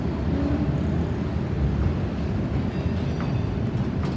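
Low, steady rumble of a Boeing 737-800 jet airliner with CFM56-7B engines passing high and far off overhead.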